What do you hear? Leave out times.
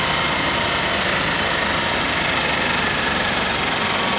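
Double-head pallet stringer notcher machine running steadily, its motors and spinning cutter heads making an even machine noise.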